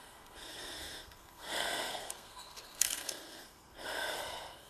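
A man breathing heavily, about four slow breaths, with a sharp click about two and a half seconds in.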